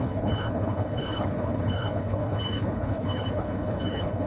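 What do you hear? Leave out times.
Air-brake truck's diesel engine held at raised revs to build air pressure.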